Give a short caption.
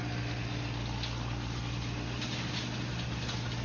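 Kubota B2650 compact tractor's diesel engine running steadily.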